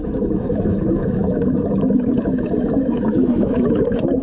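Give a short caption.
Scuba diver's breathing heard underwater: a steady, low bubbling rumble of exhaled air escaping from a regulator, broken by three hissing inhalations through the regulator.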